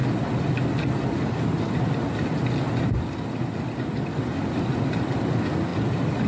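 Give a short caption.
Beko WTK104121W front-loading washing machine running a wash, its drum turning through soapy water with a steady churning and sloshing.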